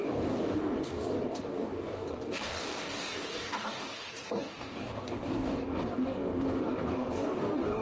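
Vintage Trieste–Opicina tramcar running along the track, heard from inside the car: a steady rumble with scattered clicks of the wheels on the rails. About two and a half seconds in there is a burst of hissing lasting about two seconds.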